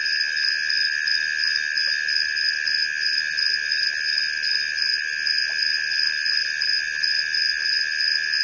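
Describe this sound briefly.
Steady night chorus of insects: several overlapping high-pitched trilling tones that hold without change, the highest one pulsing rapidly.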